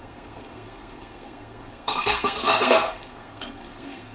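Stainless steel plate and iron tawa clanking and scraping together for about a second, beginning about two seconds in, as the plate used as a lid is lifted off the pizza.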